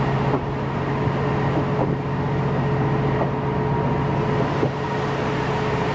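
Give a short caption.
Diesel railcar running along the line, heard from inside the carriage.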